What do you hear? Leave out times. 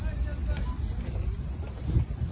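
Wind buffeting a phone microphone.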